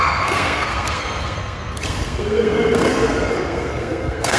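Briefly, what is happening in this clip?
Badminton rally in a large hall: rackets striking the shuttlecock in repeated sharp cracks, with short high squeaks of shoes on the court mat, echoing in the hall.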